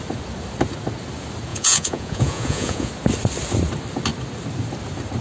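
Plastic air-vent smartphone holder handled with a phone in it: a few soft clicks and one short, sharp plastic rattle about one and a half seconds in as the holder is turned.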